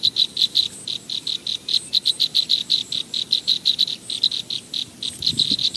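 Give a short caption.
Insects trilling: a fast, high, pulsing chorus that stops briefly now and then and starts again.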